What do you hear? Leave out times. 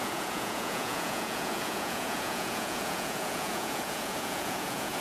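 Small mountain waterfall cascading over boulders into a stream.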